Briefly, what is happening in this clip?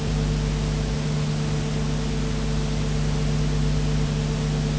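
Steady hiss with a low electrical hum underneath and no other sound: the background noise of a transferred silent film soundtrack.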